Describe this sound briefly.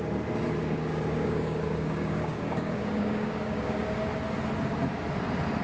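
Train running, a loud steady running noise with a low hum of held tones.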